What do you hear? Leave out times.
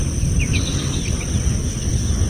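Insects calling.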